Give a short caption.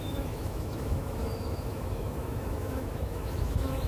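Honey bees buzzing steadily, a swarm clustered on and around a queen cage.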